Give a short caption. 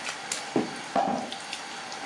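Water running steadily from a hose, with wet slaps and splashes as live fish are picked off a wet concrete floor and dropped into a basin of water.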